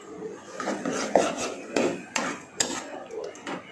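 Steel ladle stirring boiled peas and potatoes in a cooking pan, scraping and clinking irregularly against the pan from about a second in.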